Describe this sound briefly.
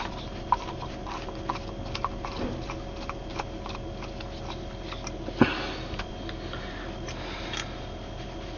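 Small clicks and scrapes of a screwdriver prising at the plastic housing of a 12V water pump.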